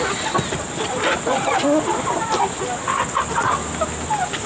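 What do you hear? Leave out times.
Chickens clucking faintly in short, scattered calls.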